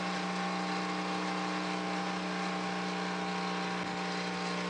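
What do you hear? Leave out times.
White 4000 truck's engine running steadily at road speed, heard from inside the cab, its hum drifting gently up and down in pitch as the speed changes.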